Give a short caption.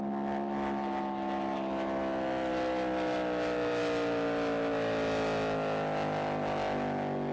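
Supercharged V8 engine of a land-speed racing car under hard acceleration. The engine note climbs slowly in pitch and grows louder through the run.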